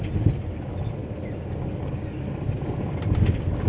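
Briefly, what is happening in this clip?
Cabin noise of a Mercedes Sprinter 4x4 van driving slowly over a rough dirt road: a steady low rumble of engine and tyres, broken by frequent knocks and creaks as the van jolts over bumps.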